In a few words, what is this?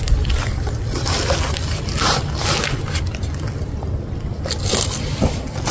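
rustling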